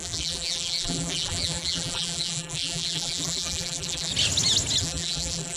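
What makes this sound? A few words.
birds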